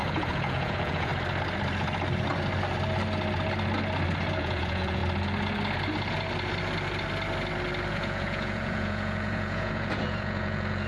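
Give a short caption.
Diesel engines of an Eicher tractor and a Kato HD250 hydraulic excavator running steadily, with a low hum.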